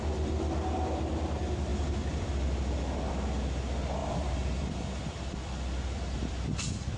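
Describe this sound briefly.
GMC C5500 bucket truck's engine running with a steady low drone while it powers the hydraulic aerial boom as the boom moves.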